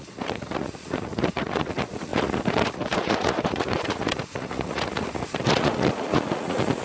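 Wind buffeting the microphone of a camera moving at speed down the road, a rough rushing noise that swells and dips in irregular gusts.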